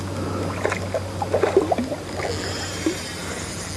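Light splashes and water gurgles from a small common carp thrashing at the surface on the line near the bank. Faint insect chirping joins in the second half.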